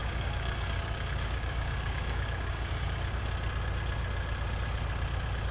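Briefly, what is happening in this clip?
Kubota tractor's diesel engine idling steadily, an even low rumble with a fast pulse.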